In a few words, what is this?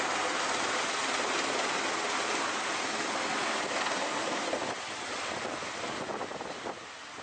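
tiltrotor aircraft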